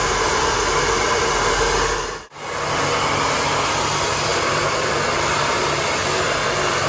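Handheld hair dryer blowing steadily as hair is blow-dried with a round brush, a loud even rush of air over the motor's hum. It cuts out for an instant about two and a half seconds in, then carries on.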